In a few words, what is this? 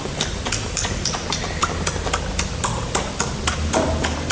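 clicking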